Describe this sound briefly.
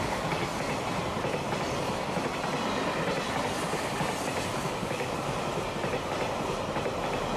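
Container freight train hauled by a JR Freight EF510 electric locomotive passing at speed.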